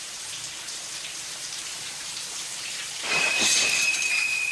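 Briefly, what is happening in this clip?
Shower spray hissing steadily on a shower curtain.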